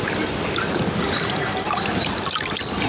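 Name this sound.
washing prawns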